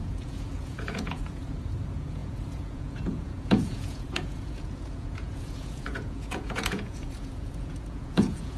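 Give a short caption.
Mostly quiet, with scattered faint clicks and light taps of small plastic parts being handled: ink dampers and fittings being pushed onto an Epson printhead on its carriage by gloved hands.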